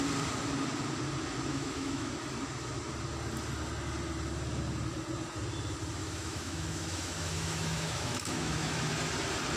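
Steady background hum and hiss, with one sharp click a little past eight seconds in.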